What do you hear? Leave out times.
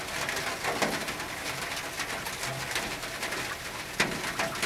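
Rain falling on a tin roof: a steady hiss with irregular louder drops striking the metal.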